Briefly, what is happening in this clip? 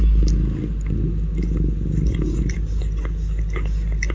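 Mother cat licking her sleeping newborn kitten: faint, irregular wet licking clicks and rasps of tongue on fur.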